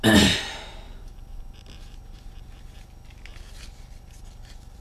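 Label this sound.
card pack wrapper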